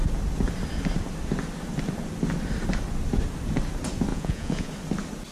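Footsteps walking on a hard shop floor: irregular short knocks over a low rumble that fades shortly before the end.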